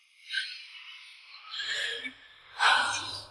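A woman's breathy gasps, three short ones, the last and loudest near the end.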